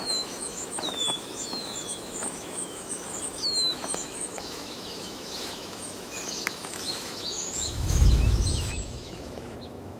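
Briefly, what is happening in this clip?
Outdoor forest ambience.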